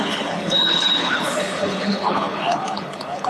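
Busy wrestling-arena hubbub of voices calling out, with wrestling shoes squeaking on the mat during a tie-up. A short high whistle blast sounds about half a second in, and a sharp knock near the end.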